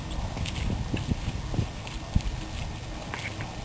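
Low rumble of a small motorised rail trolley (Lore) running on narrow-gauge track, with irregular clacks from the wheels on the rails; the sharpest clack comes a little past the middle.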